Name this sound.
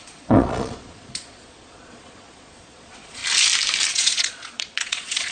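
plastic wrap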